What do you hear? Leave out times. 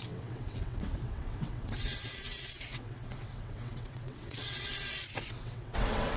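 Screwdriver driving screws into a laptop's metal display hinge on the lid.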